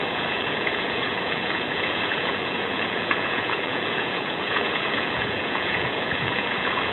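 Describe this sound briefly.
Steady hiss from a security camera's microphone, with a few faint clicks and scrapes from a black bear working at a bird bath, scraping ice out of the bowl.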